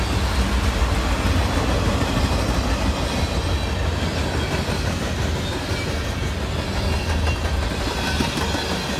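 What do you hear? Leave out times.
Norfolk Southern freight train passing close by.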